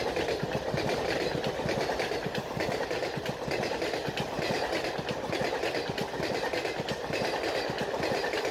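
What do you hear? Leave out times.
Express passenger coaches running past at speed, their wheels clattering over the rail joints in a dense, rapid beat.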